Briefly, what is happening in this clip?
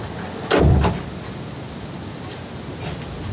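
An indoor door as someone leaves the room.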